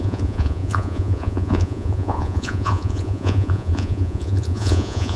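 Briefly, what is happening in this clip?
Close-miked biting and chewing of crispy breaded fried food, with many short crunches and crackles scattered throughout, over a steady low hum.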